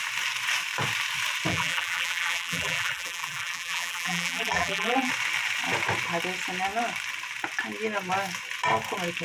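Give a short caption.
Kimchi fried rice sizzling steadily in a nonstick frying pan as it is stirred and turned with a spatula. The spatula knocks and scrapes against the pan again and again.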